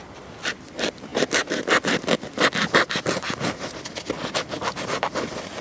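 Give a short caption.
Knife sawing through a crusty bread roll: quick back-and-forth strokes, each a short crackling scrape of blade on crust.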